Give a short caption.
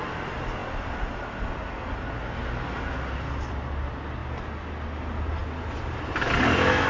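City street traffic: cars passing with a steady low rumble.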